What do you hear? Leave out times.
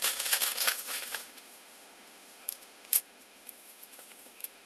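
Plastic model-kit parts and runners being handled.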